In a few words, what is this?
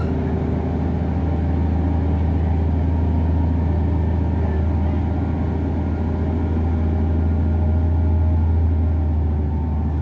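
bulldozer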